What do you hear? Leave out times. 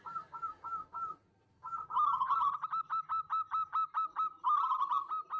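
Zebra dove (perkutut) calling.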